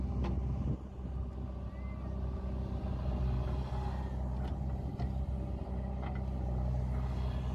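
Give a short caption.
Diesel engines of a JCB 3DX backhoe loader and a Swaraj 735 FE tractor running steadily.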